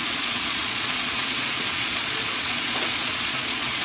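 Sliced fuki (Japanese butterbur) stalks and onion sizzling steadily in a frying pan.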